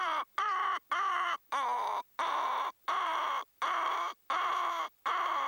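A man imitating a heron's call by mouth: a loud run of about ten harsh, squawking calls at roughly one and a half a second, each dipping in pitch at its start, with short gaps between them.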